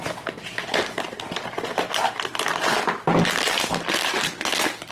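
Packaging crinkling and crunching in the hands as the next blind-box figure is unwrapped, with a busier stretch of crackling from a little past halfway.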